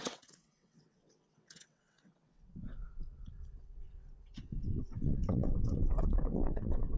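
A few short clicks, then near quiet, then low rumbling and rustling noise with scattered clicks from a body-worn camera moving over dry grass. It starts about three seconds in and grows louder from about halfway.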